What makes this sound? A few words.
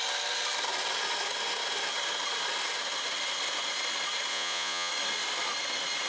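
bandsaw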